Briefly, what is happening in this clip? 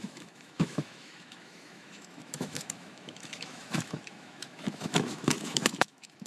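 Cardboard shipping box being handled and opened by hand: irregular knocks, scrapes and crackles of cardboard, some louder than others.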